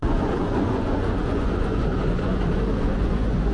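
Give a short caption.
Steady rumble of aircraft noise at a military transport plane's open cargo hold.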